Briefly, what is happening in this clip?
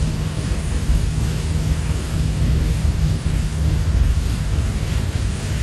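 Wind rumbling on the microphone of a moving boat out on open floodwater.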